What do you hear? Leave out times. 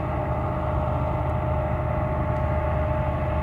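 Union Pacific diesel freight locomotives approaching under power: a steady low engine drone with a steady whine above it, growing slowly louder as the lead units near.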